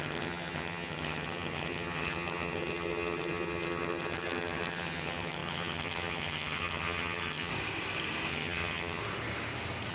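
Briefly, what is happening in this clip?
Diesel farm tractor engines running as a line of tractors drives past one after another.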